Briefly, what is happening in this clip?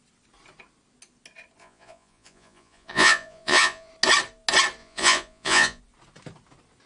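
Hand file stroking across the steel tip of a screwdriver shaft, rounding off its edges into an awl point.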